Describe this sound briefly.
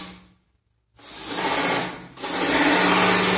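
Cordless drill boring into the edge of a wooden board with a long thin bit, run in bursts. There is a short light run first.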